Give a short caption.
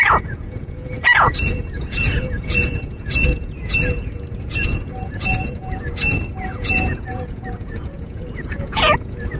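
Grey francolin calling.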